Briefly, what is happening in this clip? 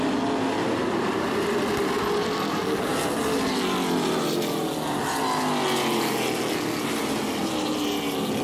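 A field of open-wheel modified race cars running at speed around a short oval, several engines at once, their notes rising and falling as cars pass and fade.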